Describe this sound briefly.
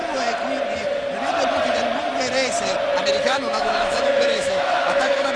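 Basketball arena sound during play: a steady crowd din, with the ball bouncing on the hardwood court now and then.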